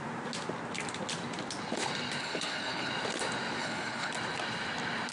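Scattered, irregular light clicks and ticks, the sharpest a little over one and a half seconds in, with a faint steady high tone setting in at about the same time.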